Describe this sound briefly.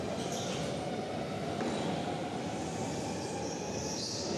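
Go-kart running continuously, its pitch wavering up and down.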